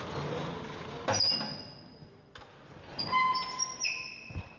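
A series of high, ringing tones, each starting suddenly and fading. One comes about a second in and several follow in quick succession near the end, over a background of rustling noise.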